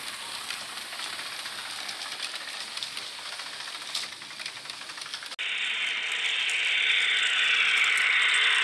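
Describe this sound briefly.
HO-scale model trains running on a layout: the steady whirr of the locomotive motors and gears with light clicking of wheels over rail joints.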